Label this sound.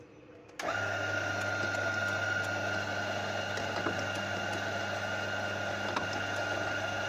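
coffee grinder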